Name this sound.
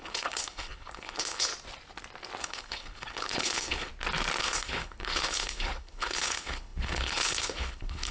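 slime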